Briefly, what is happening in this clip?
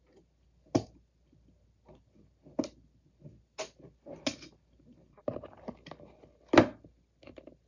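Fidget toys being handled and set down on a wooden tabletop: irregular sharp clicks and knocks.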